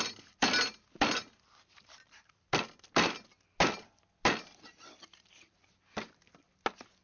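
Heavy cleaver chopping raw pork ribs, bone and all, on a wooden chopping block: about ten sharp, loud chops at an uneven pace, some coming in quick pairs.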